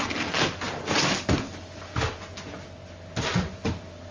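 Foam packing blocks and cardboard being handled as a box is unpacked: a series of short scrapes and knocks, the loudest about a second in.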